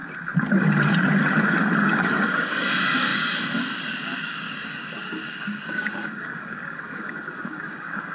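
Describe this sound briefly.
Underwater sound of divers breathing through open-circuit scuba regulators.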